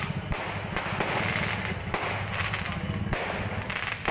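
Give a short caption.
Aerial fireworks going off overhead.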